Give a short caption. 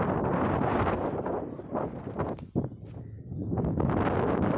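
Wind buffeting the microphone in gusts.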